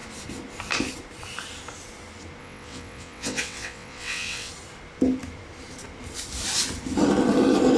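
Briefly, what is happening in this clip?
A sheet of A4 printer paper being folded and creased by hand: short rustles and scrapes as fingers smooth and press along the folds.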